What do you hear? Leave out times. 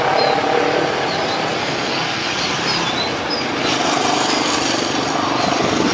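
Road traffic passing close by: motorcycles and a small pickup truck go past.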